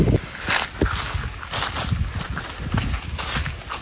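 Hooves stepping on dry ground and crop stubble, heard as scattered steps and rustles, with a sharper knock about a second in.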